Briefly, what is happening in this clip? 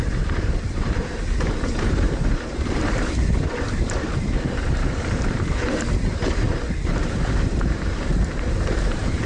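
Trek Slash 8 full-suspension mountain bike descending a dirt trail at speed: steady wind rush over the microphone and tyre roar on the dirt, with frequent knocks and rattles from the bike over bumps.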